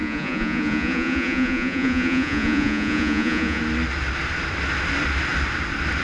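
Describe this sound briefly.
KTM 450 XC four-stroke single-cylinder dirt bike engine revving hard at racing speed, its pitch climbing and dropping again and again through the gears. Heavy wind rushes over the helmet-mounted camera throughout.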